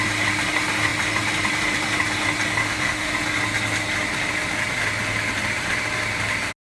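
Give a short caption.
Rotary tablet press for two-layer dishwasher tablets running: a steady motor hum under a dense, even mechanical clatter. The sound cuts out briefly several times.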